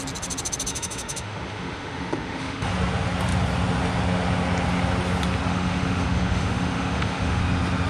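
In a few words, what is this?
machine hum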